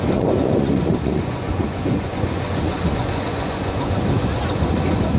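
Diesel farm engine idling steadily, its low, even running louder for a moment about half a second in and again near the end.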